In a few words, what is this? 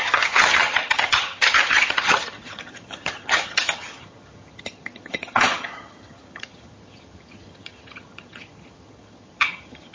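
crinkling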